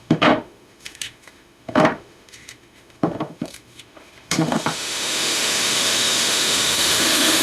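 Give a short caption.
A handful of sharp separate clicks and knocks, typical of spring clamps being taken off a glued knife handle and set down.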